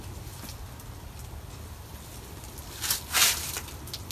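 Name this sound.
rustling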